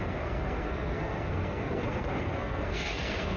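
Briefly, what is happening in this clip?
Railway station ambience under a train shed: a steady low rumble.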